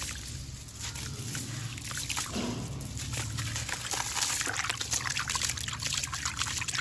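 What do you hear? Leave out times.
Wet gritty sand-cement chunk squeezed and crumbled by hand in a tub of muddy water: water trickling and sloshing, with many small gritty crackles as the chunk breaks apart. A steady low rumble runs underneath.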